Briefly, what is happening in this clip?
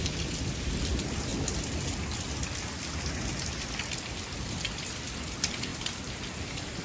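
Rain falling steadily, with many small drop ticks.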